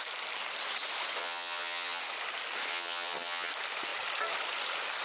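Shallow freshwater stream running over cobble and rock riffles: a steady rushing babble of water.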